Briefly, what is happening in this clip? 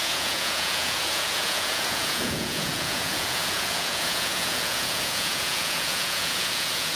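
Heavy rain pouring down in a torrential downpour, a steady even hiss.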